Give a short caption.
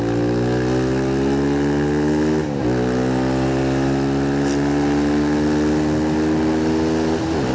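Motorcycle engine pulling under acceleration, its pitch climbing steadily.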